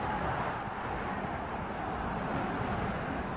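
Steady stadium crowd noise from a football match broadcast, an even wash of sound with no single event standing out.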